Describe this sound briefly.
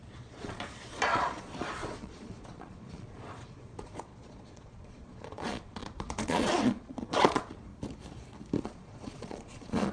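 Zipper on an Alienware Vindicator 2.0 laptop backpack being pulled open in several drawn-out strokes, with the rustle of the bag's fabric being handled in between.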